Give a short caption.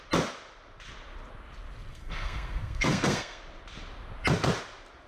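Arsenal SL-104 AK-pattern rifle firing about six shots in three quick pairs.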